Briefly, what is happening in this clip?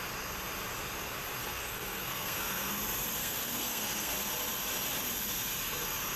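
Steady loud hissing in the cab of an ALS coach.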